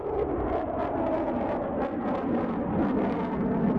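F-22 Raptor fighter jet's twin turbofan engines, loud and crackling as it banks and pulls up into a steep climb overhead. The pitch drifts slowly lower.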